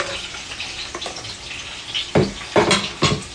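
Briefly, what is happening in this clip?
Metal spoon clinking and scraping against a dish as cooked diced meat is spooned out and scattered over layered injera.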